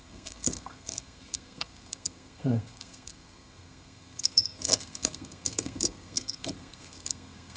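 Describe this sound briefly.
Steel bolts and washers clinking as they are picked up, handled and set down on a metal workbench: scattered sharp clicks.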